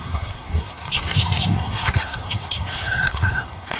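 Open-field ambience in a sheep pasture: a low wind rumble on the microphone, scattered light clicks, and three short, thin bird chirps in the second half.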